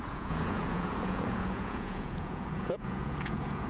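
Steady road traffic noise with a vehicle engine running nearby, heard as a low, even hum. The sound drops out briefly about three seconds in.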